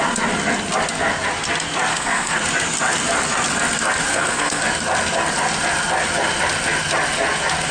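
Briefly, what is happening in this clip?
G-scale model steam locomotive running along garden railway track, with a steady rhythmic chuffing beat and a stretch of steam-like hissing later on.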